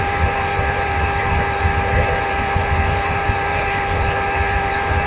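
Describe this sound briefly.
Steady electrical hum and hiss with several constant tones, unchanging throughout, with no other sounds over it.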